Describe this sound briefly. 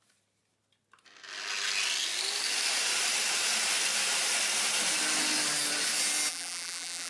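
Electric angle grinder grinding rust off the steel wheel arch of a camper van body, a steady loud whine with grinding noise.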